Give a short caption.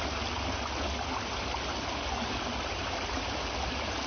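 Small woodland stream running steadily over stones, with a steady low rumble underneath.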